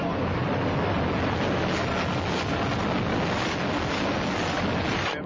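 The loud, steady rushing noise of a high-rise building's demolition collapse and its dust cloud, with a faint shout-like glide at the start. It cuts off suddenly near the end.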